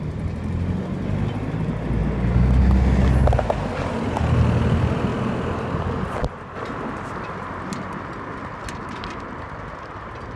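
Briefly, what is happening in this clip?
Rumble and hiss of moving along a paved path beside a road, with wind on the microphone.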